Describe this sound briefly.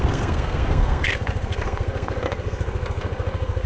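Motorcycle moving slowly with wind rumbling on the microphone.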